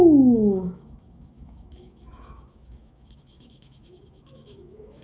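A voice holds a note that slides down in pitch and stops about a second in. After that there is faint, light scratching: a cotton swab rubbed over a gold foil sticker to emboss a number into it.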